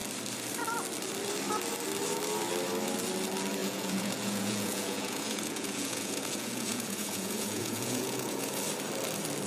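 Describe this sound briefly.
Stick-welding arc crackling and hissing steadily as a repair weld is laid on a cracked truck rear axle spindle housing, with a fainter wavering pitched sound underneath.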